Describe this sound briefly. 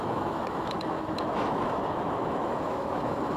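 Motorcycle riding at road speed: a steady rush of engine, wind and road noise, with a few short knocks.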